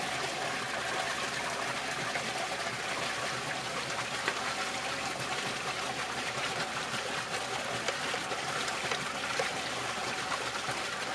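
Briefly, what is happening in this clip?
Water trickling faintly, with a few light clicks.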